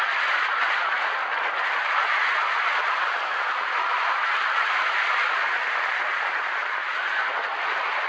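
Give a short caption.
Steady rush of wind over the camera microphone from the airflow of a paraglider in flight, an even hiss without breaks.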